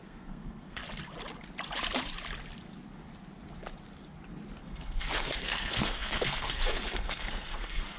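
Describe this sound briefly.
A hooked salmon thrashing and splashing in shallow river water as it is scooped into a landing net.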